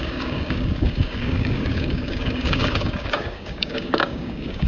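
Marin Bobcat 3 hardtail mountain bike ridden fast over a dirt trail: a steady rumble of tyres on the ground, with scattered sharp clicks and knocks from the bike rattling over bumps.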